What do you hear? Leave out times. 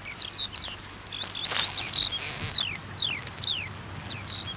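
Outdoor ambience: an insect trills steadily in rapid high-pitched pulses while birds call in many short, quick downward whistles.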